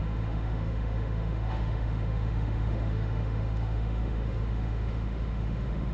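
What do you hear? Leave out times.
Komatsu hydraulic excavator's diesel engine running steadily.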